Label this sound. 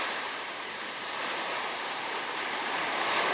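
ocean waves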